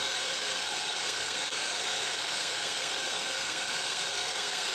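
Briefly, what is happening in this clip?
Steady background hiss.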